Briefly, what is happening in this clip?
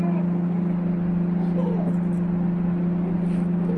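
A steady low hum, with faint voices heard now and then over it.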